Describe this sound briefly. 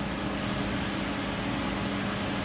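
Makino EDNC65-A16 sinker EDM machine running with a steady electrical hum and pump noise, with a few faint clicks now and then.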